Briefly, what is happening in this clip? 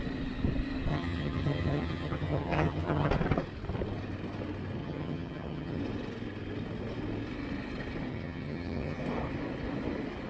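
Adventure motorcycle engine running at low road speed on a gravel track.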